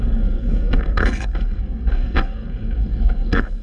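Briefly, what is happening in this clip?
Fixed-gear bicycle riding over city pavement: a steady rumble of tyre noise and wind on the microphone.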